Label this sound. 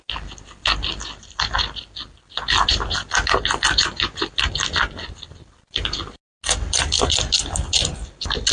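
guinea pig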